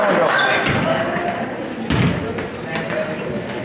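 Basketball bouncing on a hardwood gym floor, several sharp bounces with the loudest about two seconds in, ringing in the large hall. Voices call out over it.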